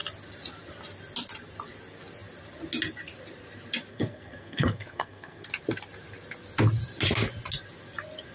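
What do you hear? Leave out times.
Beef simmering in a saucepan of water.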